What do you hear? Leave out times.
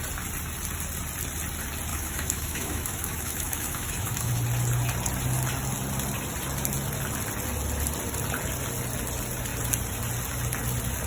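Steady rain falling on garden shrubs and lawn, an even hiss with the patter of individual drops.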